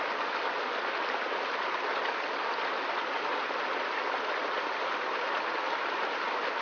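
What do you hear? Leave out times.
Small forest stream running steadily, its water rushing through a tangle of fallen branches and logs.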